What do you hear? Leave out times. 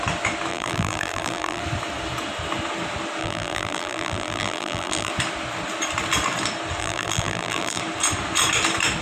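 Metal clicks and clinks of a box spanner being worked on a Royal Enfield Bullet's cylinder head.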